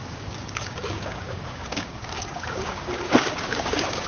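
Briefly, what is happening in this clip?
Sea water washing against a rocky shore: a steady rushing noise with occasional sharp clicks, with a low rumble under it in the first part.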